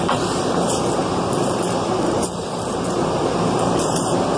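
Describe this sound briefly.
Steady hum of a window air conditioner running in a small room.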